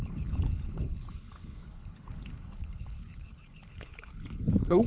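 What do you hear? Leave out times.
A fishing reel winding a topwater lure back across the surface, with a faint, evenly repeating tick, over low rumbling gusts.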